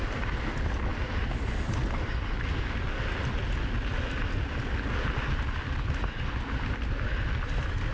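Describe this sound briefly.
Heavy wind buffeting the microphone, with a steady rattle and crunch of tyres on rough, loose trail, as from a mountain bike ridden fast downhill.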